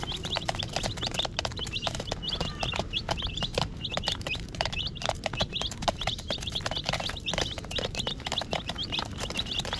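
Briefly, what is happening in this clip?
A brood of baby chicks peeping continuously, many short high-pitched peeps overlapping with no break.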